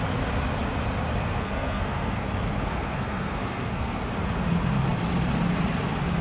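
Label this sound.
road traffic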